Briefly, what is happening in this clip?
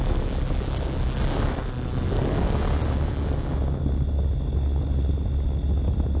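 Camera drone's propellers and motors running in flight, heard from on board: a loud steady rumble with a thin high whine.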